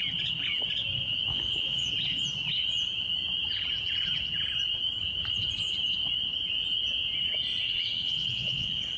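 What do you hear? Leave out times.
A frog chorus: many frogs calling together as one steady, high-pitched trilling drone.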